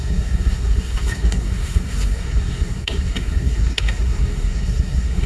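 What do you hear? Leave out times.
A steady low rumble throughout, with scattered soft clicks and rustles of paper and cardboard as a CD digipak, lyric sheet and booklet are handled.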